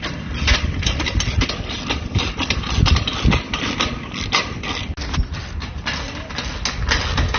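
Irregular metallic clicks and clinks of hardware and a hand tool on the steel mesh frame of an Erickson hitch-mount cargo carrier being bolted together, over a low background rumble.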